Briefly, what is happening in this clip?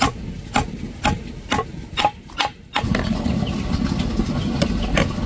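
Knife chopping on a cutting board.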